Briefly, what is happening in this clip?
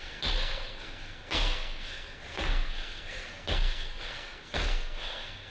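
Feet landing on a gym floor in repeated split-stance jumps.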